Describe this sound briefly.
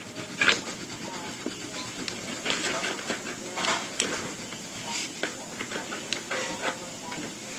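Crayons scratching across paper, with scattered light taps and clicks as crayons are handled and set down.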